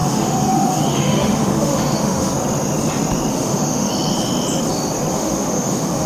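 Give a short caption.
Crickets and other insects chirping and droning steadily in a woodland, with short repeated chirps over a continuous high whine.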